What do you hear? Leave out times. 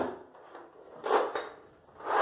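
Dry rubbing and scratching noise in long stretches with short breaks.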